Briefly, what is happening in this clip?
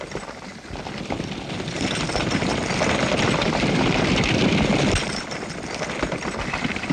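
Horses galloping, with the rattle of a runaway horse-drawn buggy over rough ground.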